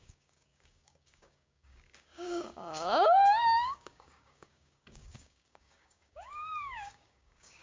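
A dog whining: one long, loud call rising steeply in pitch, then a second, shorter call that rises and falls.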